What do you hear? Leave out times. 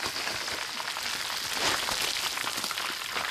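Hot deep-frying oil sizzling with a dense, steady crackle, from chicken legs fried crisp.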